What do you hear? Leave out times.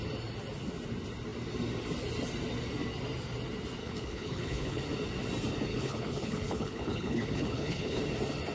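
An Amtrak passenger train rolling past close by behind an ACS-64 electric locomotive: a steady rumble of car wheels on the rails with rail clicks.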